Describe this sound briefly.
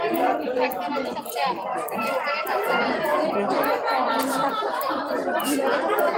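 Many people talking at once in a large indoor hall: steady crowd chatter with no single voice standing out.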